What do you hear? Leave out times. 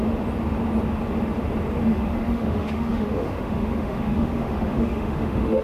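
Twilight Express sleeper train running at speed, heard from inside a passenger coach: a continuous rumble of wheels on rail with a steady hum under it.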